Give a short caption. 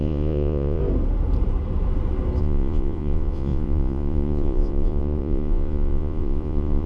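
Mercedes SL 63 AMG's twin-turbo V8 heard from inside the cabin at motorway speed, over a steady road and wind rumble.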